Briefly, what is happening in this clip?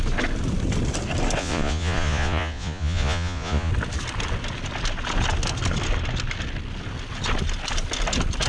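Mountain bike descending a rough trail, heard from a head-mounted camera: steady wind rumble on the microphone with continual rattles and knocks from the bike over the bumps.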